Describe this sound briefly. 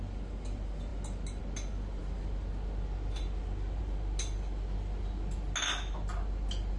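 A metal fork clinking and scraping against bowls as beaten egg is scraped out of a small bowl into a larger one. There are scattered light clinks.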